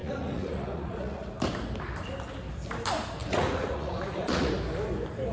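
Table tennis ball clicking off bats and table: four sharp clicks spread unevenly over a few seconds, the last the loudest.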